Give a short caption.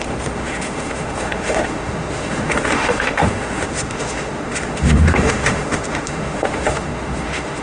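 Scattered faint metallic clinks of a wrench and ratchet on car battery terminal and hold-down nuts.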